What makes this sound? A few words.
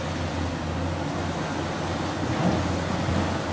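excavator engine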